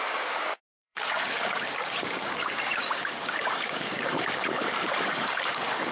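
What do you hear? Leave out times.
Water lapping and washing, a steady hiss with two louder swells of splashing.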